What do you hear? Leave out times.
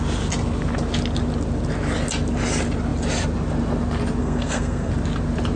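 Close-up eating sounds of people chewing chicken adobo and rice by hand: wet mouth clicks and smacks scattered throughout, over a steady low hum.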